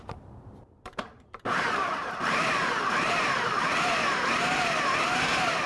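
Food processor motor running for about four and a half seconds, with a whine that wavers up and down as the blade coarsely chops roasted red pepper, shallot, garlic and chilies. A few light clicks come before it starts, and it stops just before the end.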